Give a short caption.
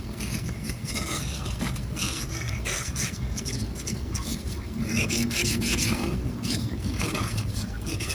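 Felt-tip marker rubbing across paper in repeated colouring strokes, heard faintly as short bursts of scratchy hiss.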